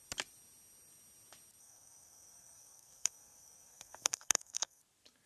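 A few short, sharp clicks in a quiet room: one about a third of a second in, faint single ticks later, then a quick run of clicks near the end.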